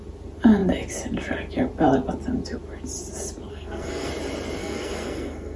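A woman's quiet, half-whispered voice for a few seconds, then one long audible exhale of about a second and a half: the slow out-breath of a yoga belly-breathing exercise.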